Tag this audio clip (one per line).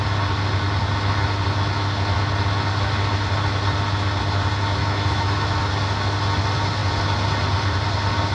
faint
hiss
interference
longwave
noise
radio
shortwave
signal
tube